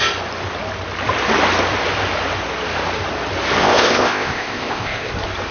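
Small waves washing onto a sandy beach. The wash swells twice, about one and a half seconds in and again about three and a half seconds in, over a steady low hum.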